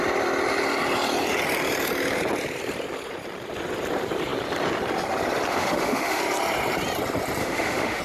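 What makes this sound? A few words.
go-kart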